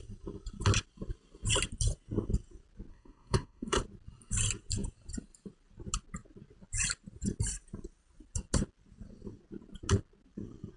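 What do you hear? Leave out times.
Pencil scratching ruled lines on paper along the edge of a laptop keyboard used as a straightedge, with the paper sliding and the keyboard clicking and knocking as it is shifted. The sounds come as irregular short scrapes and clicks.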